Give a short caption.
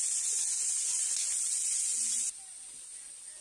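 Sliced onions frying in hot oil in a black iron kadai, sizzling loudly.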